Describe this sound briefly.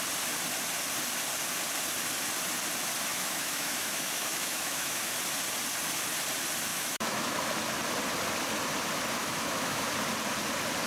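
Water of a small forest waterfall and stream cascading over rock: a loud, steady rushing.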